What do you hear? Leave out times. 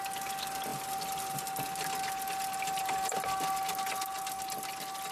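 Gloved hands working petroleum jelly into a new rubber water-pump impeller: soft sticky squishing and small clicks.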